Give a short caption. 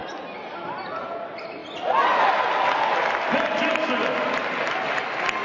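Basketball game sound: a ball bouncing on the hardwood court amid crowd noise and voices.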